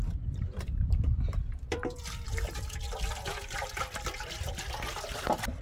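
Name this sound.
pouring water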